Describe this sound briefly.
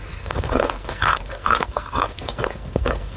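A person chewing black shale clay, with sharp crunching and crackling picked up close by a lapel microphone.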